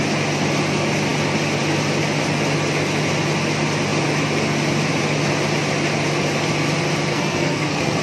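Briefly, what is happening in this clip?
Electric-driven rice mill running: a loud, steady mechanical din of the hulling and polishing machinery with rice pouring through the chutes.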